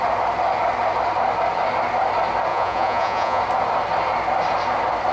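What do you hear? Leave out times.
HO-scale Broadway Limited Paragon 3 model of Texas & Pacific steam locomotive #610 running with its tank-car train. Its decoder's steam sound mixes with the wheels' noise on the track in a steady, unbroken run.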